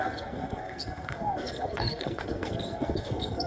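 Outdoor pickup basketball: a basketball bouncing and knocking on a concrete court, with the sharpest knock about one and a half seconds in, over players' voices.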